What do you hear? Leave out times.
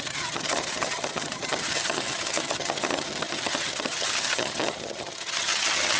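Fireworks display.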